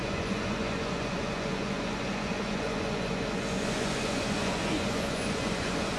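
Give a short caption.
Adelaide Metro 3000-series hybrid diesel railcar moving along the platform.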